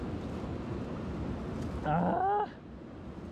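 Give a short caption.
Steady rush of a mountain stream with wind on the microphone.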